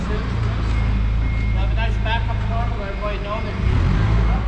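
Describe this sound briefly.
Gasoline four-cylinder engine of a Toyota 7FGU25 forklift running as the truck drives around, its engine speed rising and falling.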